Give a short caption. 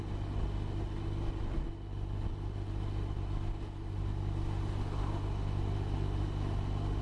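BMW R1200RT's flat-twin boxer engine running steadily while the bike cruises at about 40 mph, mixed with wind rush and tyre noise on a wet road.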